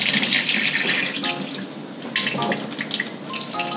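Water draining and dripping from grated potato in a plastic colander at a kitchen sink, with scattered light knocks and ticks of the colander.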